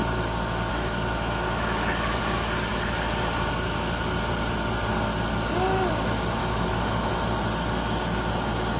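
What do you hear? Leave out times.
A steady low engine-like hum over a constant rumble, unchanged throughout.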